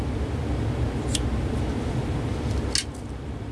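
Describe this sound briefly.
Plastic cordless-phone handset casings being handled, giving scattered light clicks and taps.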